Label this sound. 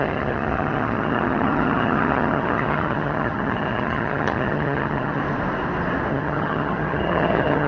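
street traffic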